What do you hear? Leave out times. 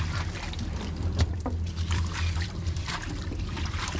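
Live pilchards flopping and slapping on a fiberglass boat deck, an irregular run of small sharp taps and wet slaps as they are gathered into the livewell. Underneath is a steady low hum and trickling water.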